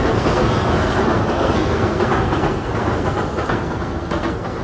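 Loud rumbling noise of a passing vehicle, fading steadily away, with a few sharp clicks in the second half.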